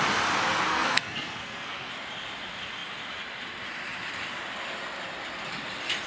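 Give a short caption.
Road traffic: a car going by close with a loud rush of tyre and engine noise.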